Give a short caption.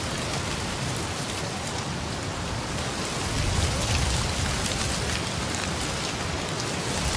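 Dry fallen autumn leaves rustling and skittering along the ground in the wind, a continuous dry hiss that swells in gusts.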